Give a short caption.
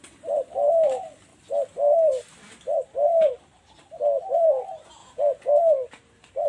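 Spotted doves cooing in a long run of repeated coo phrases.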